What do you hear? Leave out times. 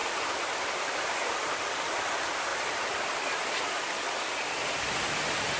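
Rows of fountain jets spraying and splashing down into a wide basin: a steady rushing hiss of falling water.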